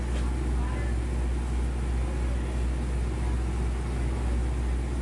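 Steady low mechanical hum, constant in level throughout.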